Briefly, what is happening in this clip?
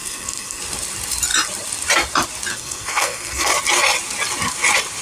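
Oil sizzling faintly on a hot tawa under a frying methi paratha, with scattered small ticks and pops as a metal spatula spreads the oil.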